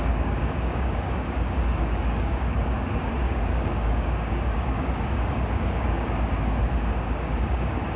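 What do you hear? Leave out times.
Steady cabin noise of a Boeing 757-200 airliner in flight: an even low rumble of engines and airflow with a hiss over it.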